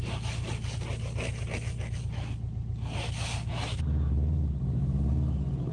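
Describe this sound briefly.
Subaru Impreza's flat-four engine idling while a snow shovel scrapes packed snow in quick repeated strokes.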